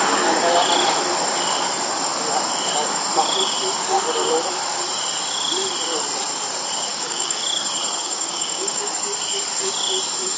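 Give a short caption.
Steady, high-pitched insect drone.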